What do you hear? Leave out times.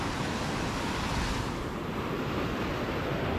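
Ocean surf washing over a shallow beach, foam rushing through the shallows, with wind rumbling on the microphone.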